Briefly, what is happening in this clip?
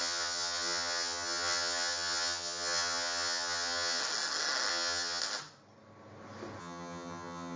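Electric arc welder laying a tack weld.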